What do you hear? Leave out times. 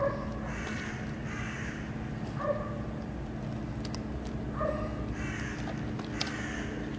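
Birds calling outside in short repeated calls, often two or three together, over a steady low hum.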